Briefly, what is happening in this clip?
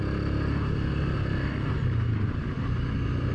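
ATV engine running as the quad is ridden along a dirt trail, its note rising and falling with the throttle.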